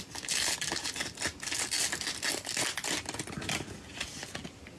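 Plastic cellophane wrapper of a trading card cello pack crinkling and tearing as it is pulled open by hand, a quick run of crackles that dies away about four seconds in.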